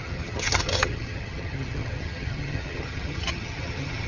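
Steady low rumble of outdoor background noise on a handheld phone's microphone, with a short burst of scuffing and clicking handling noise about a second in and one faint click near the end.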